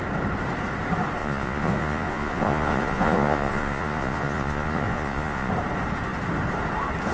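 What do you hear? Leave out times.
Steady running noise heard inside an electric train moving at speed: a continuous low rumble of the wheels on the rails with a faint steady whine, swelling briefly a couple of times.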